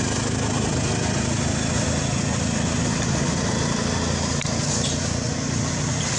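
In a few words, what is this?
traffic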